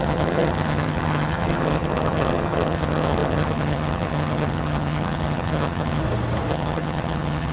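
Commercial countertop blender motor running steadily, blending a fruit smoothie, with street chatter underneath.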